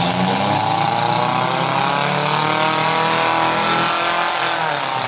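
Demolition derby car engines running and revving, the pitch climbing over the first few seconds and dropping back near the end.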